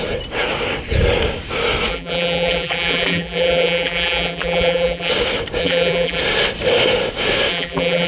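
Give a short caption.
A climber's heavy, rapid breathing, in and out in a quick even rhythm from exertion and nerves while hauling up a steep rock slope on steel cables. A few sharp clicks or knocks stand out now and then.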